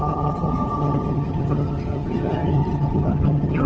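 Kawasaki C151 metro train running, heard from inside the car: the electric traction motors whine in several steady tones that step and fade out in the first half, over a continuous rumble of wheels on the rails.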